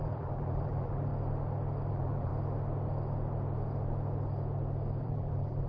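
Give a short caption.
Steady low rumbling drone with hiss, unchanging throughout.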